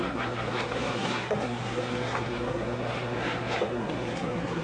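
Steady electrical hum and tape hiss of an old home-video recording, with faint rustling and a few small clicks as a paper napkin wipes a baby's face and hands.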